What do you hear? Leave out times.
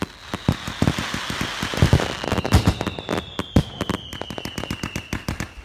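A ground-fired multi-shot consumer firework barrage going off without pause: a rapid string of launch thumps and sharp bangs of bursting shells, with crackling between them.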